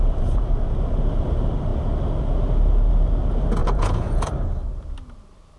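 Chevrolet pickup truck driving fast over a sandy dirt track, heard from inside the cab: a heavy, steady rumble of road and engine noise, with a short burst of rattles and knocks about three and a half seconds in as the truck jolts. The rumble dies away about four and a half seconds in as the truck slows to a stop.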